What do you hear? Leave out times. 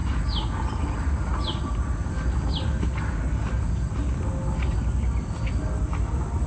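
Insects droning steadily at a high pitch while birds chirp.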